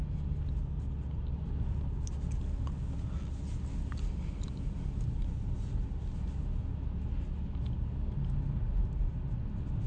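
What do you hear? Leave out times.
Interior noise of a 2009 Jaguar XF 2.7-litre V6 diesel while driving: a steady low rumble of engine and road noise.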